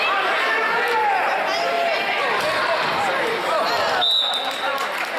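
Spectators' voices shouting and chattering in a gymnasium, with a referee's whistle blown once, a short, steady, high blast about four seconds in.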